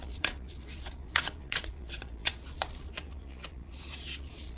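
A deck of tarot cards being shuffled by hand: an irregular run of soft snaps and slaps as the cards fall together, with a brief longer rustle about four seconds in.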